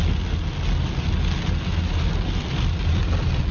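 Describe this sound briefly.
Steady low road and engine rumble inside a car's cabin while driving on a wet road, with rain hitting the windshield.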